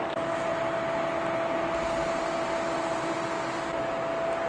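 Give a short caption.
Wall-mounted bathroom fan heater switching on and running with a steady hum from its fan. Its touch control panel beeps with each button press, singly and in quick runs of several beeps as the temperature setting is stepped.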